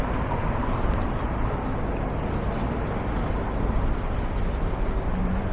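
City street traffic noise: a steady low rumble of passing cars.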